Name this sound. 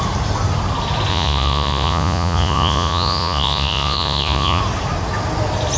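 bird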